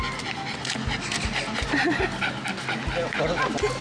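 A small dog panting as it trots along on a leash, with walking footsteps on paving thudding about twice a second.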